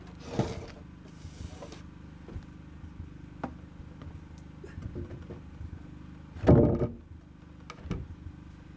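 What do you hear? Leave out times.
Wooden planks being handled and set down on a deck frame.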